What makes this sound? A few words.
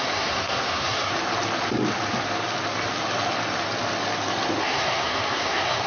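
simmering pot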